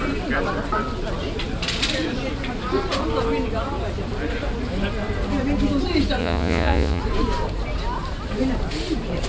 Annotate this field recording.
morgens auf dem wochenmarkt gang unter vordächern von verkaufsständen, soundmap nrw - sound in public spaces - in & outdoor nearfield recordings